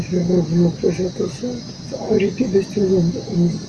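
A person's voice in short wavering phrases with no clear words, over a steady high hiss.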